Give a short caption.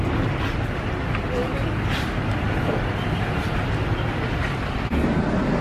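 Steady outdoor background noise: a low rumble of road traffic.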